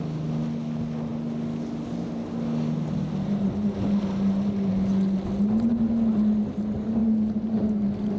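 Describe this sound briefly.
Outboard engines of fast powerboats running at speed, a steady engine drone over the hiss of spray and wind.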